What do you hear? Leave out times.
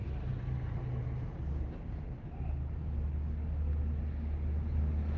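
Roadside traffic noise with a nearby vehicle engine running.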